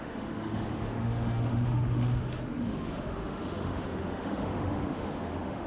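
A low, steady engine drone that swells about two seconds in and then eases off, with a few faint ticks.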